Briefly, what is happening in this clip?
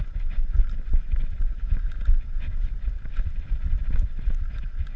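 Mountain bike rolling over sandstone slickrock, heard from a camera on the rider: a steady low rumble of tyres and wind on the microphone, with many small clicks and rattles from the bike.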